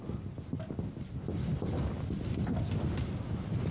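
Dry-erase marker writing on a whiteboard: a quick run of short strokes as two words are written out.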